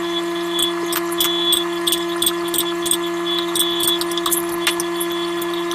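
Light, irregular metallic clinks and ticks from a hydraulic puller clamped on a seized, heated rear wheel hub, several a second with a slightly sharper click about four and a half seconds in, over a steady faint hum.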